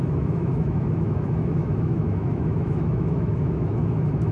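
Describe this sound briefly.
Steady cabin noise of an Airbus A350-1000 in cruise: an even rumble of airflow and engines heard from inside the economy cabin.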